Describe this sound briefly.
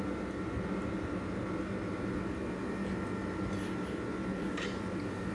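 Steady low mechanical hum of a running motor.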